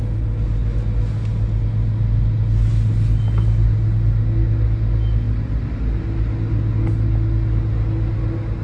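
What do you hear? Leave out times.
Steady low machine hum with a few faint clicks.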